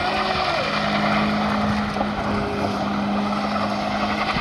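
A vehicle engine running hard at steady high revs under a loud rushing noise, its pitch sagging slightly near the end.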